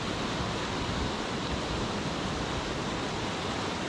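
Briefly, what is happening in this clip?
Whitewater rapids rushing steadily over rock ledges, an even, unbroken noise of churning water.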